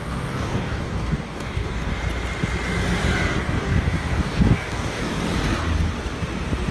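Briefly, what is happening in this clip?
Street traffic heard from a moving bicycle, with wind rumbling on the microphone.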